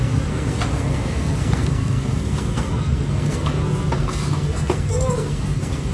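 Busy market background: a steady low rumble of traffic or machinery under distant voices. A few short soft clicks and crinkles come from the plastic sleeves of a menu binder as a page is turned.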